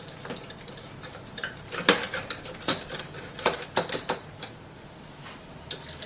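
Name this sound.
plastic parts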